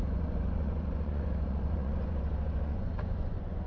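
Vehicle engine idling steadily, with a low even hum that shifts slightly about three seconds in.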